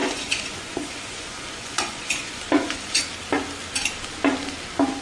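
A cooking spoon knocks and scrapes against a metal kadhai about ten times, irregularly and roughly twice a second, some knocks with a short ring. This is fried bitter gourd pieces being tipped in and stirred into frying onions and raw mango, with a faint sizzle underneath.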